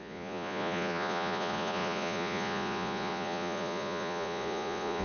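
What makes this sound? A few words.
drone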